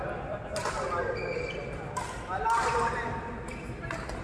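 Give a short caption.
Badminton rackets striking a shuttlecock during a doubles rally.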